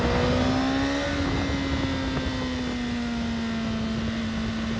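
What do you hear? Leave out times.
BMW S1000RR's inline-four engine running at steady road revs over wind noise.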